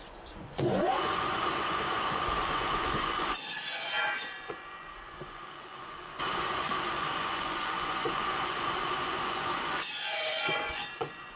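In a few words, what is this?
saw bench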